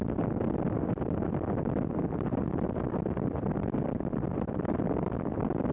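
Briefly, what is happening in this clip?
Inflatable motorboat under way: a steady, loud rush of engine noise, water along the hull and wind buffeting the microphone.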